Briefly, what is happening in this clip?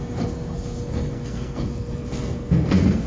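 Restaurant room tone.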